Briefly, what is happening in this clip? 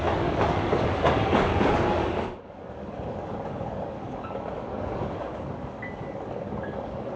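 Train clattering and rattling, growing louder.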